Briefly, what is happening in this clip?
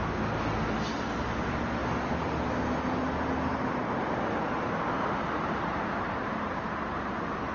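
The twin CFM56 turbofan jet engines of a Boeing P-8A Poseidon running at taxi power as the aircraft rolls past.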